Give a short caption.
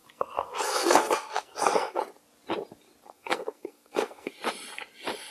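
Close-miked eating of cold raw fish soup with somen noodles: steady chewing with many small wet crunches and clicks, broken by several loud slurps of noodles and cold broth.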